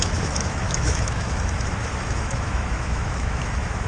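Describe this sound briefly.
Steady rush of flowing creek water, with a low rumble of wind on the microphone.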